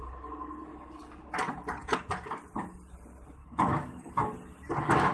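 Excavator bucket working against a steel tractor trolley, loading it with earth: a quick run of metal clanks and knocks about one and a half seconds in, then heavier thuds and a rush of soil near the end. A low engine hum runs underneath.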